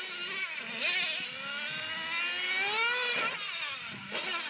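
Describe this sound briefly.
Traxxas Revo nitro RC truck's small two-stroke glow engine revving up and down repeatedly as the truck drives and jumps.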